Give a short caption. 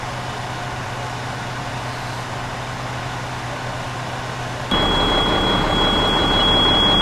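Idling fire trucks: a steady low engine hum throughout.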